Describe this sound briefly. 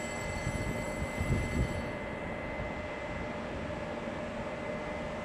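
Taiwan Railway E200-class electric locomotive standing at the platform with its coaches, its equipment running with a steady hum.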